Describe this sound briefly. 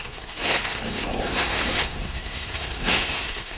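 Footsteps crunching and rustling through dry brush and leaf litter, in irregular steps, with faint talking in the background.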